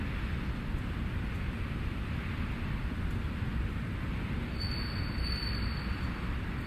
stereofeldaufnahmen im september 07 mittags
project: klang raum garten/ sound in public spaces - in & outdoor nearfield recordings
stadtgarten park, hinterer kiesweg